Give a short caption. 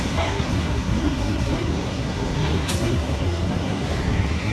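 London Underground 1972 tube stock trains: first one running at a distance.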